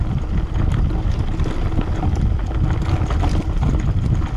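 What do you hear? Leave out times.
Mountain bike rolling fast downhill over a forest gravel road and dirt trail: wind rushing over the microphone, with tyre rumble and the rattle of the bike over bumps throughout.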